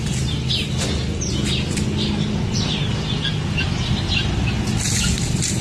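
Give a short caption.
Small birds chirping and tweeting, many short calls scattered throughout, over a steady low rumble.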